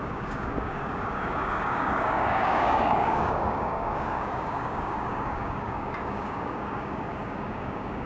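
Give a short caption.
A vehicle driving past close by.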